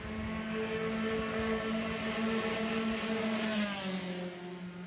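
A car's engine at steady revs grows louder as it comes near. About four seconds in its note drops in pitch as it goes past, then it fades.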